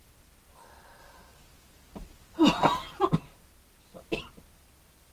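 Woman coughing just after a puff on her asthma inhaler: a quick run of loud coughs between about two and three seconds in, then one more about a second later.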